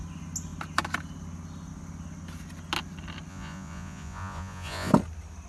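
A few light clicks as small metal parts, a loose screw and a chrome cigarette-lighter element, are handled, the sharpest near the end. A steady low hum runs underneath.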